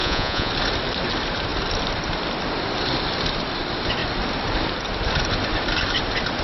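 Steady road noise from a vehicle travelling over a rough, rutted dirt road, with light rattles and ticks that grow more frequent near the end.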